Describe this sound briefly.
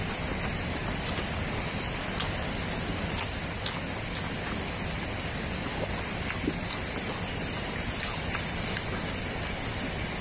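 Chewing and mouth smacks of a man eating rice and meat by hand: scattered wet clicks over a steady hiss.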